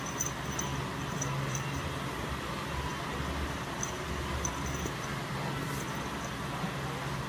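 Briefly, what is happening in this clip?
Steady low hum and hiss, with a few faint, soft high ticks scattered through it.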